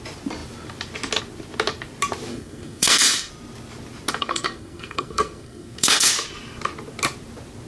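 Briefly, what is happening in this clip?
Pneumatic brad nailer firing brads through a cedar roof panel into a bird house.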